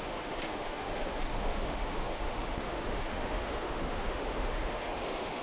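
River water rushing steadily over rocky shoals and small rapids, with one short click about half a second in.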